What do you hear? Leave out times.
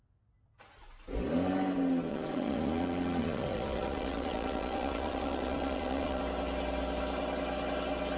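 2020 Toyota Supra's turbocharged B58 inline-six, with a downpipe and stage 2 tune, cold-starting: a brief crank.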